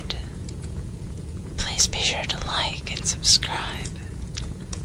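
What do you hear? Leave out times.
Soft, close-miked whispering in several short phrases separated by pauses, with a few sharp mouth clicks.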